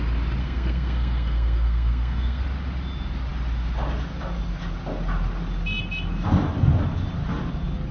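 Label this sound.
dump truck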